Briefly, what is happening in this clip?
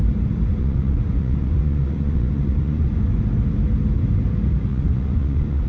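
Steady cabin noise inside a Boeing 737-800 descending on approach: a loud, even low rumble of its CFM56-7B turbofans and the airflow, with a thin steady hum above it.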